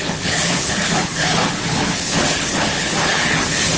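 DD17 steam tank locomotive working a train: a steady hiss of steam with a regular beat about three times a second.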